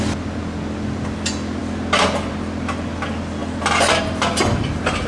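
Metal exhaust pipes being lifted into place under a truck, clinking and knocking against metal a few times, the sharpest knock about two seconds in and more near the end, over a steady low hum.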